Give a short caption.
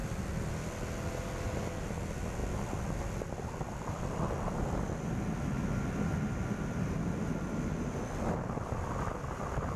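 Motorcycle running steadily at riding speed, its engine under a heavy low wind rumble on the microphone.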